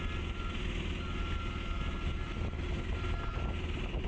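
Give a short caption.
Steady running rumble of a moving train heard from on board.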